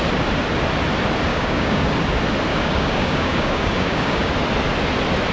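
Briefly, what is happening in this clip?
Steady, even rushing of a mountain waterfall heard from a distance.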